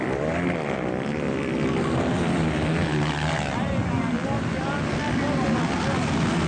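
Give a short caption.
Several motocross dirt bike engines revving as they race, the pitch rising and falling over and over as riders open and close the throttle.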